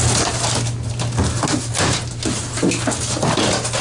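Packing tape being peeled and torn off a cardboard box and the box flaps pulled open: a run of short ripping and scraping noises over a steady low hum.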